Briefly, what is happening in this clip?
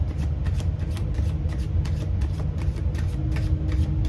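A deck of tarot cards being shuffled in the hands.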